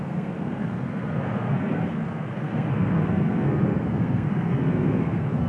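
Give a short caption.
Twin rear-mounted IAE V2525-D5 turbofans of a McDonnell Douglas MD-90-30 at takeoff thrust as the jet rolls, lifts off and climbs out.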